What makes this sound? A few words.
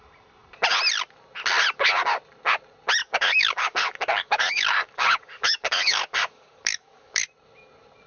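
apostlebird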